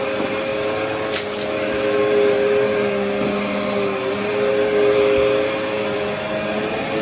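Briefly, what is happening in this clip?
Vacmaster upright bagless vacuum cleaner running steadily over carpet, its motor holding a steady hum.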